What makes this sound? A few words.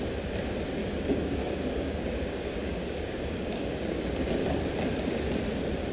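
volleyball practice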